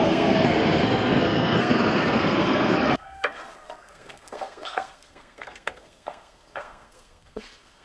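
Gas blowtorch flame roaring steadily as it lights lump charcoal in a steel grill, cutting off abruptly about three seconds in; after that, only faint scattered clicks.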